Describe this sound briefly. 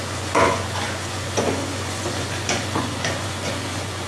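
Gram-flour pakoras frying in hot oil in a wok: a faint hiss with about a dozen irregular sharp clicks and taps scattered through it.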